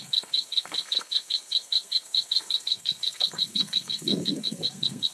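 A small animal calling: a long, even run of short, high clicks, about five a second, that stops just after the end. Low rumbles come near the start and again about four and a half seconds in.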